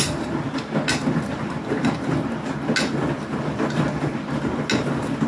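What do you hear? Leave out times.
Beko WTK104121W front-loading washing machine tumbling a wet load on the main wash of its Dark Care programme.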